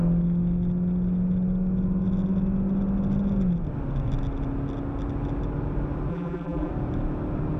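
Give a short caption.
Citroën DS3's 1.6-litre petrol four-cylinder engine, heard from inside the cabin, running hard at high revs under road and tyre noise.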